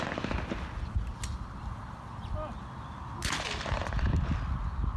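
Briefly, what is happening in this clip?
Shotguns firing at clay targets on a trap line.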